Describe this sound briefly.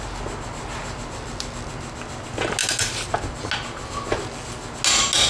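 Wrench on the driveshaft bolts as they are torqued down: irregular clusters of sharp metallic clicks and clinks.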